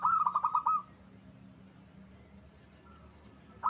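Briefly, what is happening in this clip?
Zebra dove (perkutut) cooing.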